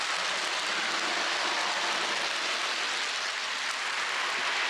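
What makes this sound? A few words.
model train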